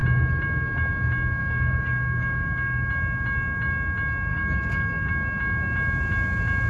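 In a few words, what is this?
crossing bell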